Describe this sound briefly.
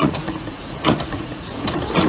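Brother sewing and embroidery machine stitching out a large outline square in the hoop. A few light clicks come first.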